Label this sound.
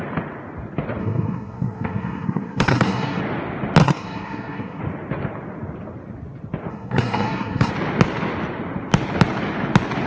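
fireworks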